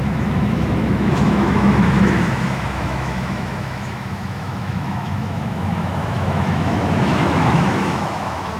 Sounds near seaside, Kabli, Estonia
grasshoppers, passing cars, german couple